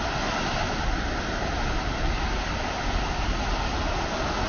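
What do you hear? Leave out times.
Baltic Sea surf breaking on the beach.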